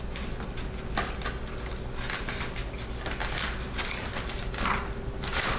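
Close-up chewing and mouth sounds, with scattered short clicks and crackles as fingers pick through quesadilla wedges in a foam takeout box. A faint steady hum runs underneath.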